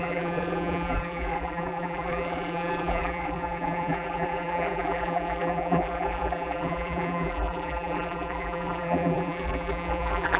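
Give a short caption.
Motorcycle engine running at low speed, its pitch rising and falling again and again as the throttle is opened and closed, over a steady rumble.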